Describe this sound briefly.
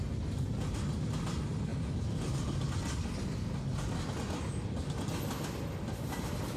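Freight train's boxcars and tank cars rolling past close by.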